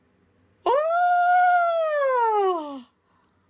Speech > Solo speech
High pitch female voice saying "oh" in a happy and a bit surprised way, as when you get good news. It's my own voice, simply recorded with my iphone.
female, happiness, joy, oh, surprise, voice, woman